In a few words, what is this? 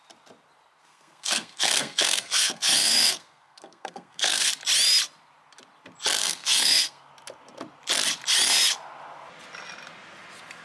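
drill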